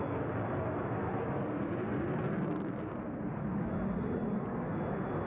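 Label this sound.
jet engine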